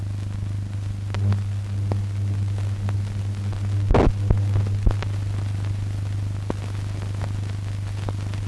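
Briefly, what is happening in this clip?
Steady low electrical hum with hiss and a few sharp pops and clicks.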